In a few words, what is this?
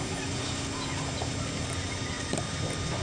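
computer mouse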